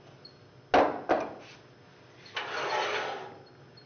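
Two sharp knocks about a second in, then about a second of scraping as a lathe's tool rest is slid along the bed and set up against a chucked wooden bowl blank.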